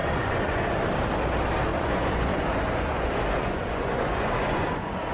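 Steady street noise of traffic: a continuous low rumble with a dense hiss over it.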